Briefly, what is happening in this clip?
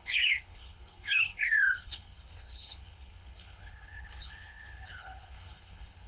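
Birds chirping: about ten short, sharply falling chirps scattered through.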